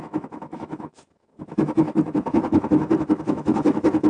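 Wax crayon scribbling rapidly back and forth on paper with light pressure, about eight strokes a second, breaking off for half a second a little after a second in and then going on.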